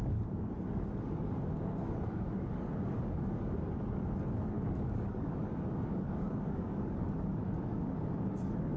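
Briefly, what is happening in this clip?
Steady road noise inside a moving car: tyres on the pavement and the engine running at a constant speed.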